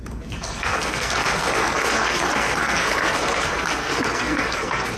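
Congregation applauding, swelling about a second in and easing off near the end.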